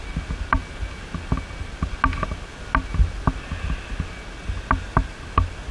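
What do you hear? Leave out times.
Handling noise from a GoPro camera being picked up and moved about.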